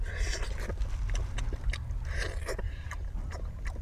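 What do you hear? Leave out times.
Wind rumbling on the microphone, over close mouth noises of someone eating fried pork: chewing, small wet clicks and smacks.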